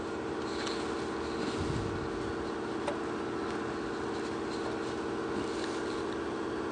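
A steady mechanical hum, with a few faint clicks of hands working among engine parts.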